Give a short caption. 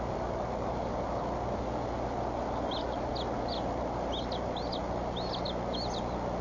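Bald eaglets peeping while being fed, in quick runs of short high chirps.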